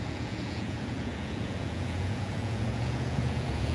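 Street traffic noise with the low rumble of an approaching ZET TMK 2200 low-floor tram running on its rails, growing louder near the end.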